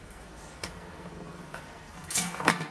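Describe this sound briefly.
Water splashing and dripping, broken by many small knocks and clinks and a few louder clatters, as a parrot plays in its water bowl and tips it over.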